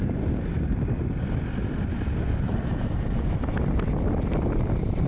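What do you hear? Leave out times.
Wind buffeting the microphone in a loud, choppy low rumble, with a tractor's engine running beneath it as it works the beach sand.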